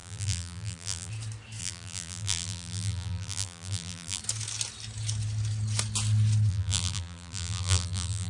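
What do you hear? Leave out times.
Smoky wood campfire crackling, with many small sharp pops and snaps at irregular moments.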